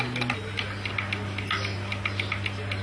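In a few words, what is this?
screwdriver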